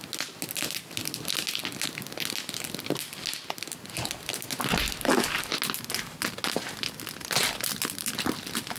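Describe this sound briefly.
Raindrops hitting a tarp: an irregular patter of sharp ticks.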